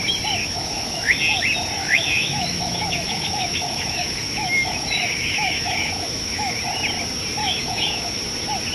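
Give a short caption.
Bush ambience: many birds chirping and calling over a steady high-pitched insect drone.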